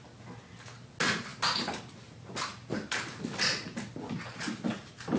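Kittens jumping and landing on a hardwood floor: a series of irregular thumps and knocks, beginning about a second in.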